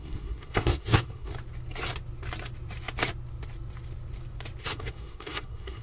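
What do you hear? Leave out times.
Trading-card packs from a Mosaic football Mega box being handled and sorted by hand: scattered short rustles and clicks of foil packs sliding and tapping together, over a steady low hum.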